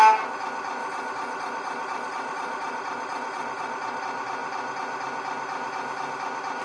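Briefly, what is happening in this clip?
Servonaut SMX sound module in an RC truck playing its Scania V8 sound set: two truck-horn blasts.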